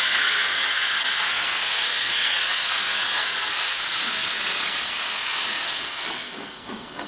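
LNER A3 Pacific 4472 Flying Scotsman moving slowly with its cylinder drain cocks open, blowing steam in a loud steady hiss. The hiss drops away about six seconds in, leaving fainter knocks.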